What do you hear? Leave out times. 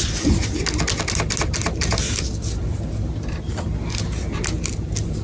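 Gloved fingers pressing and smoothing freshly glued paper onto a board: irregular light taps, crackles and rustles of the paper.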